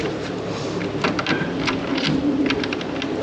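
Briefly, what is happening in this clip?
Irregular sharp clicks and knocks as the latch and hardware of a shed's double doors are worked to open them.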